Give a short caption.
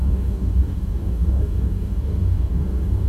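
A vehicle engine idling, a steady low rumble heard from inside the stopped vehicle's cab.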